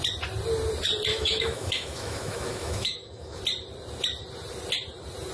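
Java sparrow giving short, sharp chip calls, about nine of them at irregular intervals, some in quick clusters.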